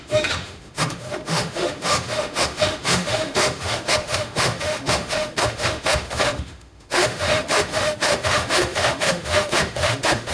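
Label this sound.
handsaw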